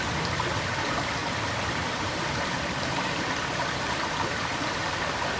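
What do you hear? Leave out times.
Steady rushing of running water, like a small stream, unchanging throughout.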